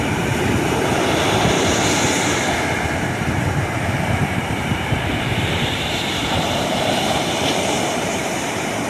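Ocean surf: waves breaking and washing up the beach in a steady rush that swells twice, with wind rumbling on the microphone.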